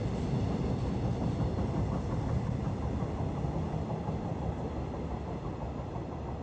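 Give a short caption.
Electric passenger train running through the station.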